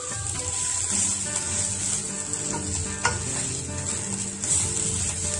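Onion and corn fry sizzling in hot oil in a pan while a wooden spatula stirs and scrapes through it, with an occasional sharp knock of the spatula against the pan.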